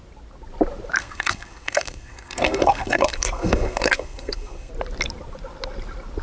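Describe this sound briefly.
Water sloshing and gurgling with splashes, close to the microphone. It is loud in two long stretches.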